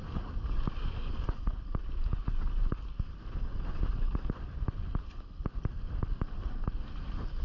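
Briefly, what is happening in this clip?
Canyon Strive enduro mountain bike riding down a rough bike-park trail: a steady rumble of wind on the chest-mounted microphone with frequent, irregular clatter and knocks from the bike as it rides over the trail.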